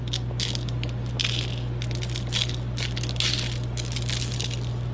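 Kosher salt being sprinkled by hand over raw beef shanks in foam trays: a run of short, irregular crunchy ticks as the grains are pinched and land, over a steady low hum.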